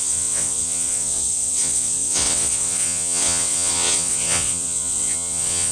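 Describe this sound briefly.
A steady, high-pitched drone of insects in a field.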